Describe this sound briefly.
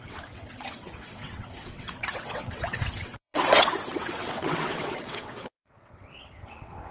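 Sea water sloshing and trickling against wooden wharf piles and steps, heard in several short clips joined by abrupt cuts.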